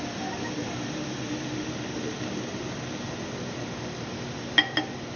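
Steady background hum, then three quick ringing clinks of glassware near the end as the flask of baking soda and hydrochloric acid is handled.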